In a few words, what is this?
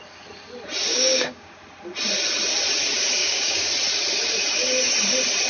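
vape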